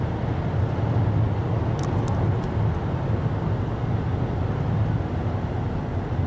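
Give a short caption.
Steady road noise inside a moving car at highway speed: tyre and engine drone with wind.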